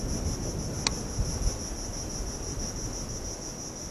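Steady high-pitched chirring of insects, a finely pulsing buzz, with a single faint click about a second in.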